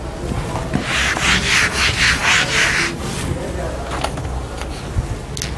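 Whiteboard eraser rubbing back and forth across the board in quick strokes, about four a second, for roughly two seconds, wiping off writing. Two sharp clicks come near the end, the second the loudest.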